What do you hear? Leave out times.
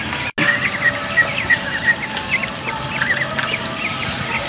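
Birds chirping and calling in quick short notes, with a clucking quality.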